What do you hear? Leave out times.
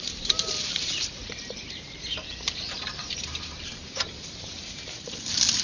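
Grape picking by hand.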